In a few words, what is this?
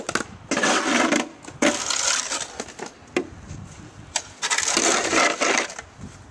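snow shovel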